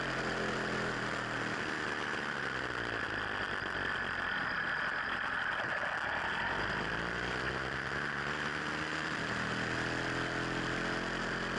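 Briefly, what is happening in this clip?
66cc two-stroke Sky Hawk bicycle engine running while the bike is ridden.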